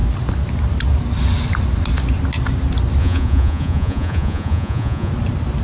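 Chewing and mouth sounds of a person eating a spoonful of soft rehydrated cod mash, with a few sharp clicks about a second and two seconds in, over a steady low rumble.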